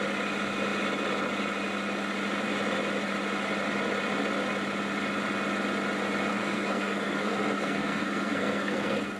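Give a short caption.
Metal lathe running, its turning tool taking a heavier skim cut on a slug of home-cast aluminium: a steady motor and drive whine with the hiss of cutting.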